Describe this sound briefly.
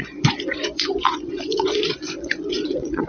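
Close-miked chewing of a mouthful of rice and fish, with many small wet mouth clicks, while fingers mix rice and curry on a plate.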